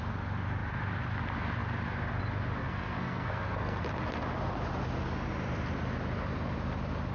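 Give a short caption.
Cars driving past on the road, with tyre and road noise over a steady low engine hum.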